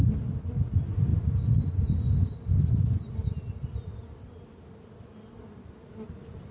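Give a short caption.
Honeybees buzzing around an opened hive, the hum swelling and fading several times as bees fly close past the microphone.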